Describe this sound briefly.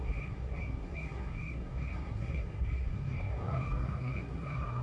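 An insect chirping.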